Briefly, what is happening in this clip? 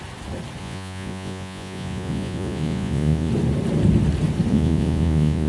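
Steady rain falling.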